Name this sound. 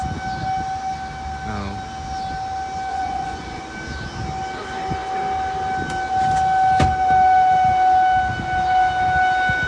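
warning siren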